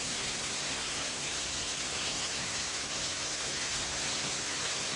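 Heavy hail coming down: a dense, steady hiss of countless hailstones hitting the ground.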